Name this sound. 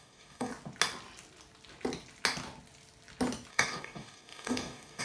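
utensil on bowl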